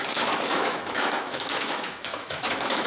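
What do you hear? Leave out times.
Clear plastic parts bags crinkling and rustling as they are handled, with light taps of parts being set down, in several stretches with short pauses between.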